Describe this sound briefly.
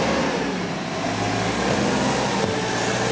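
Forklift engine running and picking up speed as the forklift drives off.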